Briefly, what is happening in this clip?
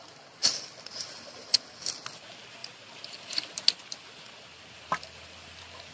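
Irregular sharp crackles and pops over a light hiss from a wood-ember fire under a whole chicken roasting on a wooden spit while it is basted with masala.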